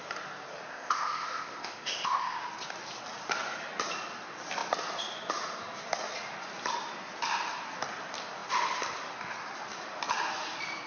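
Pickleball paddles striking a hard plastic pickleball in a rally, a sharp hollow pop every second or so, some in quick pairs, each with a short ring in the large hall.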